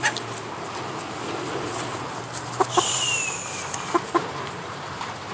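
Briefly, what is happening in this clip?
Hens clucking softly: short single clucks scattered throughout.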